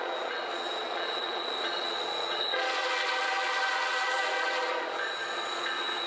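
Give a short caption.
Freight cars rolling past on curved track with wheel squeal.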